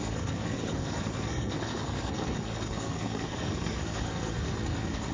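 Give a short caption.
Helicopter in flight, heard close up from a camera mounted on its outside: steady rotor and engine noise with a thin high whine over it, never letting up.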